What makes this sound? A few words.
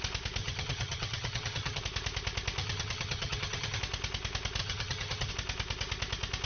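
lawn tractor engine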